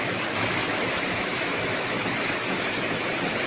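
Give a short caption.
Heavy rain falling steadily, a dense even hiss of downpour.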